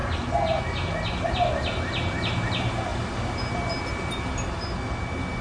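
A bird calling a quick run of about nine harsh, repeated notes, roughly three a second, that stops about three seconds in, with a few faint high chirps after it. A steady high whine runs underneath throughout.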